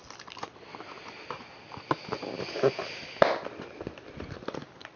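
Rustling and crackling of a padded mailer as a cardboard trading-card box is slid out of it, with scattered small clicks and pops and one sharper click about three and a half seconds in.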